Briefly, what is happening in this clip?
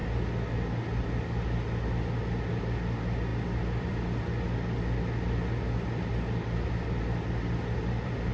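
Steady low machine hum with a faint hiss, unchanging throughout.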